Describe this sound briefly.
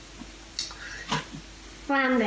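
A child eating potato chips and licking his fingers: a few sharp, separate mouth clicks and smacks.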